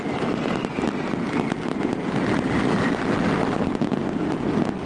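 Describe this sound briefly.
Dense, continuous barrage of fireworks and firecrackers going off across a city, a constant crackle packed with sharp bangs.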